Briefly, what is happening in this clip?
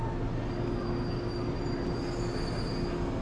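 Shinano Railway 115-series electric train pulling into the platform: a steady low rumble of motors and wheels on rail.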